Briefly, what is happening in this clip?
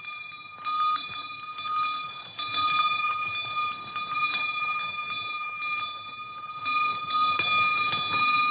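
Harness bells on a horse pulling a sleigh, jingling and ringing steadily, growing much louder as the horse approaches.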